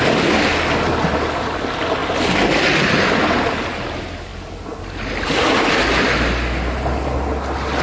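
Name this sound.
ocean waves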